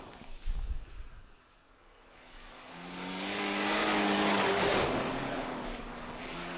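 Subaru rally cars on a snow track passing close by one after the other. The first goes past at the start with a rush of tyre and engine noise and a loud low rumble about half a second in. The second approaches with its engine note climbing, passes about four and a half seconds in and fades away.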